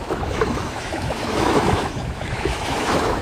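Gusty wind across the microphone, swelling louder twice, with choppy lake water lapping against the bank.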